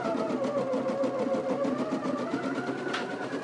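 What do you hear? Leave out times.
Pfaff 300e embroidery machine running after being restarted, stitching out a design: rapid, even needle strokes over a motor whine that wavers in pitch as the hoop moves.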